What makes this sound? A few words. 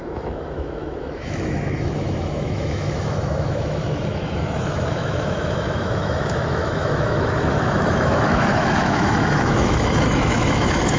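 skid steer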